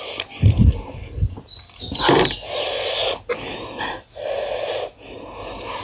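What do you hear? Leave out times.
Close-miked chewing with crisp crunches, as a puffed, fried pani puri shell is bitten and eaten, in irregular bursts and clicks.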